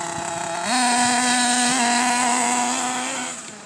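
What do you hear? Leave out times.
Small two-stroke nitro engine of an OFNA RC truck running, its high buzzing note rising and falling as the throttle is worked.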